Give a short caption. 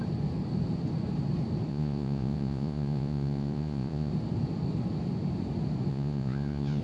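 Steady cabin roar of an Airbus A350-900 climbing after takeoff: its Rolls-Royce Trent XWB engines and the rush of air along the fuselage, deep and even, with a faint steady whine over it.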